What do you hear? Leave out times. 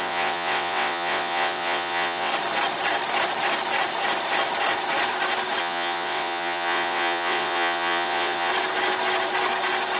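Milling machine spindle driving a twist drill into a steel flywheel, cutting one of a ring of bolt holes: a loud, steady machine whine with a rapid chattering cutting noise.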